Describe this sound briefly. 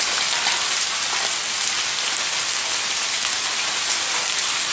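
Steady rain, a dense even hiss of many small drop impacts, with no letup.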